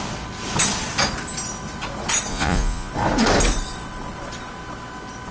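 A few light knocks and clicks, then a closet door shutting with a thump about three and a half seconds in.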